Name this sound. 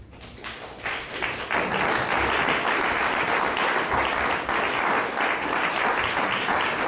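applause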